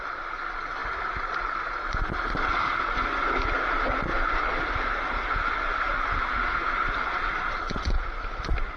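Water rushing through an enclosed tube waterslide as a rider slides down it, picked up by a camera carried along the tube. It is a steady rushing noise, with scattered knocks from bumping against the tube and several loud knocks near the end.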